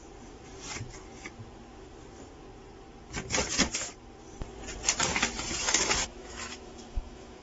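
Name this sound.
plastic bag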